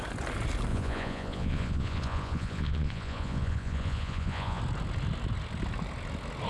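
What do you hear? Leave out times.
Mountain bike ridden on a dirt trail.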